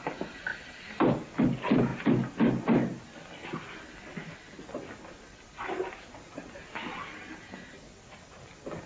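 A single sharp knock, then about a second later a quick run of six knocks about a third of a second apart, like wood being struck. Fainter scattered sounds follow.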